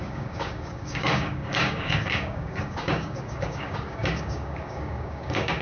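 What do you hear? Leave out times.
Leather keychain being rubbed with cream and shifted about on a plastic cutting mat: irregular light clicks and knocks, its metal ring and clasp tapping and rattling, with soft rubbing between.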